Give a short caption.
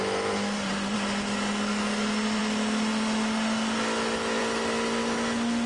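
Onboard sound of a Honda CBR Fireblade's inline-four engine at speed, with heavy wind rush on the microphone.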